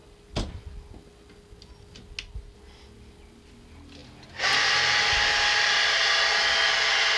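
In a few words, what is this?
water pump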